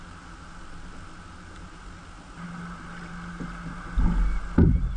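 Kayak paddle strokes on the water, with low thuds and splashing coming through the plastic hull. It starts about four seconds in, after a quiet stretch, and a sharp knock follows shortly after.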